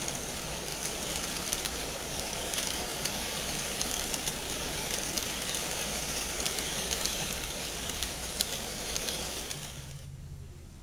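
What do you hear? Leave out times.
HO scale model freight train running along floor-laid sectional track.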